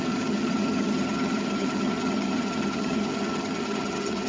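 Metal lathe running, its four-jaw chuck spinning an offset workpiece while the tool skims it: a steady machine hum with a thin, high held whine. The tool is still cutting intermittently on the offset, not-yet-true stock.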